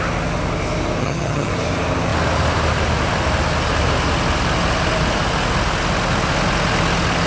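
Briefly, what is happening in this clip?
Lifted diesel pickup truck's engine running steadily.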